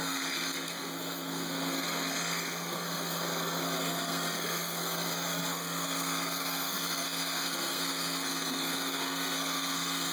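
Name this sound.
electric motor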